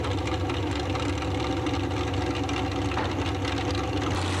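Engine of a pickup pull truck idling steadily; the sound changes abruptly near the end.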